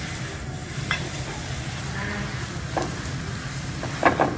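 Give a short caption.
Steady hiss of a teppanyaki griddle sizzling, over a low steady hum, with about seven sharp clicks and clinks of tableware scattered through.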